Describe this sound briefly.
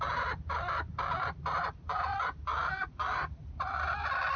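A hen calling: a few drawn-out, pitch-bending calls.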